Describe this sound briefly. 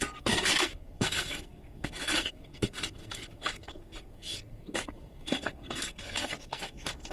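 Hand digging in stony soil: a metal digging tool scraping into the earth and knocking against stones in irregular strokes, with soil and small stones rattling.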